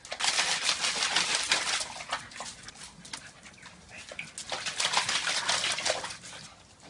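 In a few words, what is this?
dog splashing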